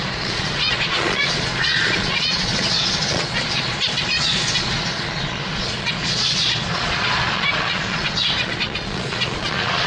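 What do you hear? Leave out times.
Zebra finches calling over and over with short, high chirps and beeps, mixed with bursts of wing fluttering and rustling in the cage. A steady low hum runs underneath.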